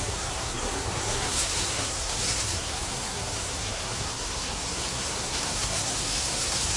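Breath blown in a few rushing puffs into a smouldering tinder bundle to bring an ember up to flame, over a steady hiss.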